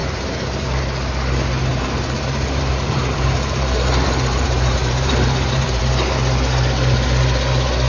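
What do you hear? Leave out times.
A steady low mechanical hum, running evenly throughout and swelling slightly in loudness mid-way.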